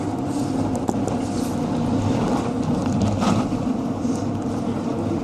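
Cabin sound of a Mercedes Sprinter diesel minibus on its route: the engine runs steadily under a haze of running noise, with a few light rattles and clicks.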